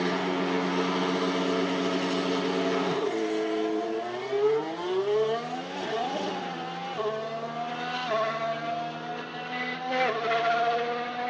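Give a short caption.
Renault E-Tech 19 turbocharged V6 hybrid engine of a McLaren MCL34 Formula 1 car doing practice starts.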